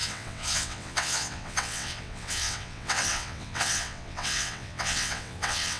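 Hand ratchet with a 13 mm socket loosening the exhaust flange nuts: repeated bursts of quick metallic clicking, about two back-swings a second.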